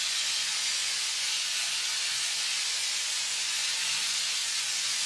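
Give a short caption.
Gas torch burning with a steady, even hiss, its flame heating a sand-packed exhaust pipe for bending.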